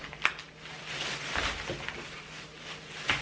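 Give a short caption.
Thin plastic grocery bag rustling and crinkling as it is handled and opened.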